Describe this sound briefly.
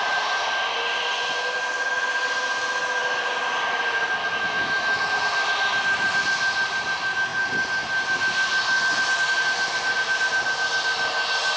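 Boeing 737 MAX 8's CFM LEAP-1B turbofan engines at taxi power: a steady high whine over a rushing hiss.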